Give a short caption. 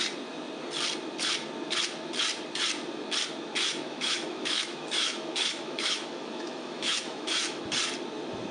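Blacksmith's hand hammer striking hot steel on an anvil.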